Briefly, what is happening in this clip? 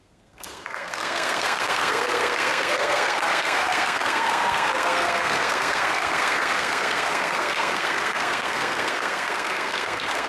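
Concert hall audience applauding.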